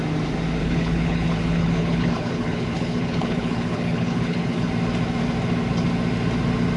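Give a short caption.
Vehicle engine idling steadily.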